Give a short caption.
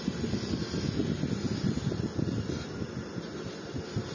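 Motor-driven wire-wheel brush spinning against a Honda 70 motorcycle engine's aluminium crankcase, scrubbing off old paint and rust: a steady whirring scrape.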